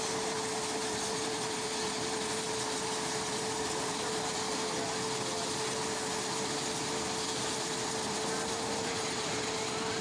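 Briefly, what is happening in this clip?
Mil Mi-24P helicopter's twin turboshaft engines running on the ground as the main rotor spins up: a steady, loud turbine whine with one constant tone over a wide rushing noise.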